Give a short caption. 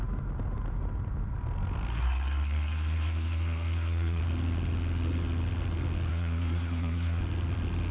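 Light aircraft's propeller engine running steadily in flight, close to the camera under the wing.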